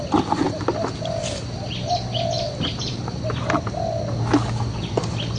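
Birds calling: a short arched cooing note repeated every half to three-quarters of a second, with scattered higher chirps over a faint steady high tone. A single sharp click sounds about four and a half seconds in.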